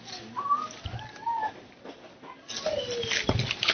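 Camera handling noise, bumps and rustling as the camera is moved, loudest near the end, with faint whistle-like tones gliding up and down in the background.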